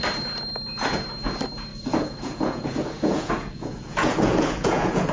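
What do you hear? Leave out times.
A door being forced against a cardboard box barricade.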